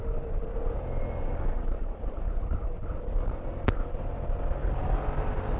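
Motorcycle on the move: steady wind rush and low road rumble over the mic, with a faint, slightly wavering engine note. A single sharp click about three and a half seconds in.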